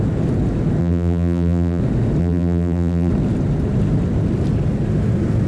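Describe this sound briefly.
Cabin noise of a Boeing 737-800 heard from a window seat over the wing: its CFM56-7B turbofan engines and the airframe rolling on the ground give a steady low rumble that stays even throughout.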